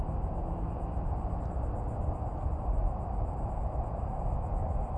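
Steady outdoor background: a low rumble of wind on the microphone, with a high, rapidly pulsing insect trill throughout.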